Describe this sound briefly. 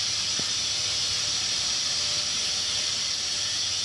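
Steady, loud hiss, strongest in the upper range.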